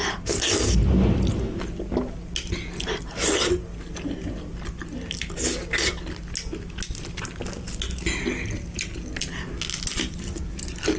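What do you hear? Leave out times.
Close-up chewing and wet mouth smacks of someone eating with their hand.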